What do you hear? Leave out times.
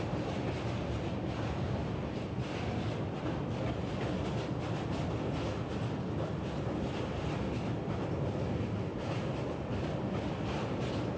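Passenger train coaches rolling over a steel truss bridge: a loud, dense rumble and clatter of wheels on the girder span.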